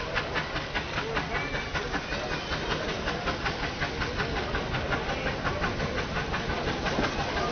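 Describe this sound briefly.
Steam locomotive approaching and working steam.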